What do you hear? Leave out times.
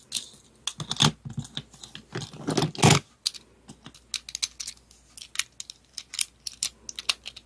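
Hard plastic toy parts clicking, snapping and scraping as a transforming toy car is turned and folded by hand close to the microphone. There are a few louder knocks.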